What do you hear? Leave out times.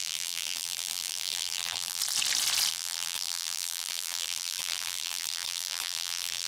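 Flour-battered grasshoppers deep-frying in hot oil in a steel wok.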